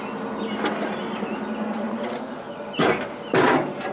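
Two sharp clunks about three seconds in, half a second apart, as the heavy all-metal circular saw and its steel carrying case are handled. A steady high insect drone runs underneath.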